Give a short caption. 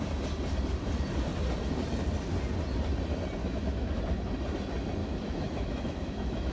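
Freight cars of a passing mixed freight train rolling by close at hand: a steady, loud rumble of steel wheels on the rails that holds throughout.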